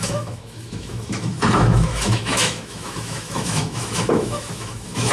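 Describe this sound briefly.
A cardboard bicycle shipping carton being worked open by hand: cardboard scraping and knocking.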